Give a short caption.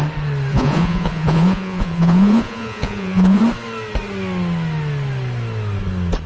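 Mazda RX-8's two-rotor Renesis rotary engine. It idles.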